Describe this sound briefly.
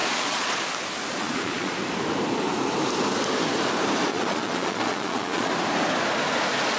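Ocean surf breaking close by and washing up the shore: a continuous rush of foaming water that swells and eases slightly as waves come in.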